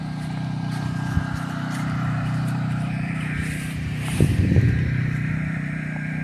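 An engine running steadily in the background, a low even hum. A brief louder sound rises over it about four seconds in.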